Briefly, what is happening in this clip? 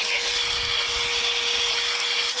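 Vacuum cleaner running steadily with a constant whine, its nozzle sucking leaves, sticks and bugs out of a car radiator.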